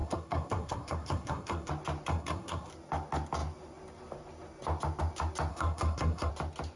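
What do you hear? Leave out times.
Kitchen knife slicing shallots on a plastic cutting board: rapid, steady chopping strokes in runs with short pauses between them.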